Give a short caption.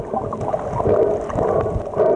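Muffled underwater sound from a submerged camera: water gurgling and moving around it.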